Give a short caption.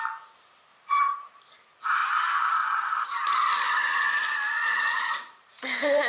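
Small Novie toy robot driving across a wooden floor in its car trick.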